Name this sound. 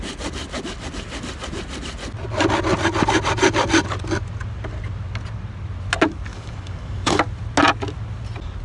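hand saw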